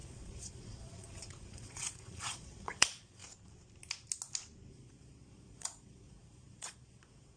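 Glossy slime being squeezed, folded and poked by hand, giving scattered small wet clicks and pops, with a quick cluster of them midway.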